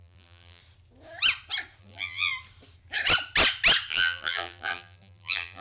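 A young puppy's high-pitched yapping barks, starting about a second in, with one wavering yelp among them and a fast run of barks in the middle.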